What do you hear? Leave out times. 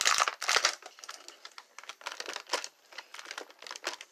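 Clear plastic action-figure packaging crinkling and crackling as it is handled and pulled apart by hand. The noise comes and goes irregularly, with a few quieter stretches.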